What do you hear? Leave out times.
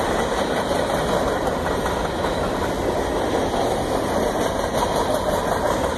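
Freight cars rolling past at close range: a steady rumble of steel wheels on the rails that does not let up.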